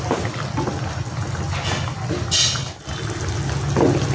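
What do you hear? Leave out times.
Wooden spatula stirring and turning chicken pieces in bubbling turmeric sauce in a pan, with a few light knocks.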